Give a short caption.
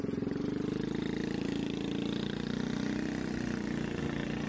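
A small engine running steadily at an even speed, with a low, pulsing hum that holds level throughout, over faint street chatter.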